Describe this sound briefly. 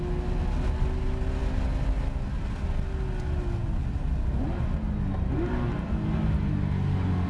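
Porsche 911 GT3 RS's naturally aspirated flat-six heard from inside the cabin at track speed: its pitch falls as the car brakes and downshifts for a slow corner.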